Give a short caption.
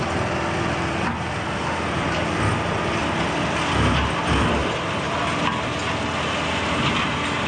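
John Deere 4066R compact tractor's diesel engine running under load while its PTO flail mower shreds tall weeds and brush, a steady shredding noise.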